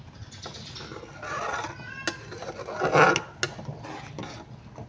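A steel ladle stirring boiling broth in a metal pot: liquid sloshing and splashing, with a few sharp clinks of the ladle against the pot, one about two seconds in and two close together a little after three seconds.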